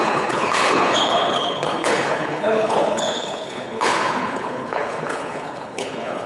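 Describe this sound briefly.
Badminton doubles rally: rackets striking the shuttlecock in repeated sharp cracks, with short high squeaks of court shoes on the mat and background voices in a large echoing hall.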